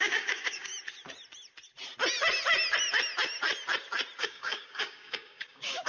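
High-pitched human laughter in a quick run of short 'ha's, about four or five a second: scattered at first, strongest from about one and a half seconds in, then tailing off near the end.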